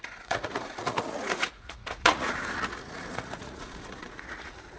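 Skateboard wheels rolling over a concrete sidewalk, with one sharp clack of the board about two seconds in.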